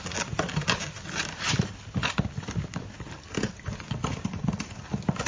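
Cocker spaniel puppies scrabbling at a cardboard box: faint irregular scratching, tapping and rustling of cardboard.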